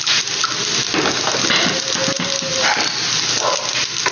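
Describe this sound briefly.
Fried rice with corn sizzling in a hot pan while a spatula stirs and scrapes it.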